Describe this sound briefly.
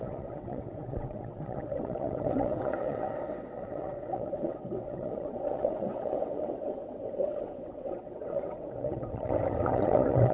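A scuba diver's regulator breathing heard underwater.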